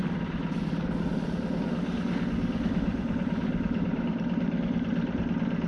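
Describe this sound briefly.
ER9M electric train's equipment giving off a steady low hum.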